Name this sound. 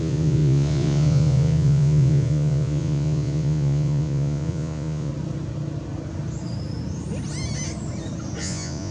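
vehicle engine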